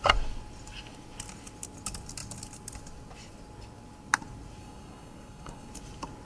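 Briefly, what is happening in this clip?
Computer keyboard typing in scattered key clicks.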